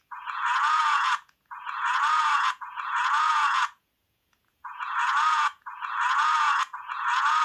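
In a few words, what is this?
mobile phone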